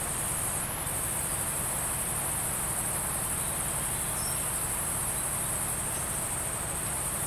Soundscapes > Nature
Amb Afternoon
Recorded in a small village in the mountains with a Zoom H6n
birds, nature